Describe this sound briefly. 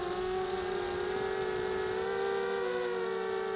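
Motors and propellers of a 250-size FPV racing quadcopter, heard from the onboard camera: a steady whine that rises and falls in pitch as the throttle changes.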